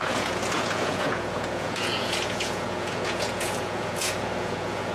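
Crinkling and rustling of a Sazón Goya foil seasoning packet and its cardboard box as the packet is pulled out and opened. A quick run of sharp crackles comes in the first second or so, and a few scattered ones follow.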